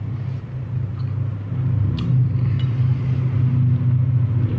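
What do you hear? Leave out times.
Metal cutlery clicking and scraping against a plate now and then, over a steady low rumble that is the loudest sound throughout.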